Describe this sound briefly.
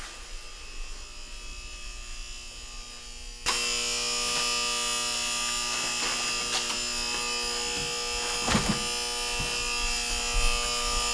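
A steady electrical buzz with several held tones over a low mains hum.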